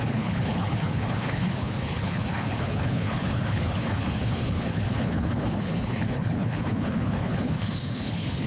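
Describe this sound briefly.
Double-stack intermodal train's loaded well cars rolling past: a steady, heavy rumble and rattle of steel wheels on rail.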